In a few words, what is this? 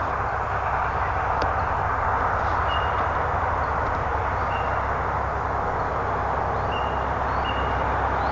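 road traffic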